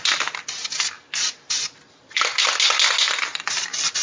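Aerosol spray can hissing out black paint in short blasts: one just as it starts, two quick puffs around the middle, and a longer blast of about two seconds near the end.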